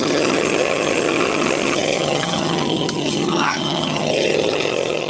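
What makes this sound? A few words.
chainsaw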